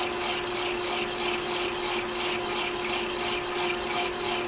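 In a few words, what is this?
hacksaw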